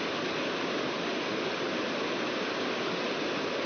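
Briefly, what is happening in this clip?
River whitewater rushing over a rocky ledge and riffle in a steady, loud roar. The river is running high with water released from the dam.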